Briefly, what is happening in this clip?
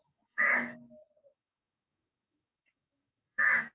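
A bird calling.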